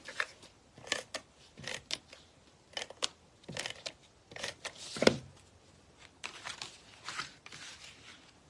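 Cardstock and paper being handled on a craft mat: a string of short scrapes, rustles and light taps, with one louder knock about four and a half seconds in.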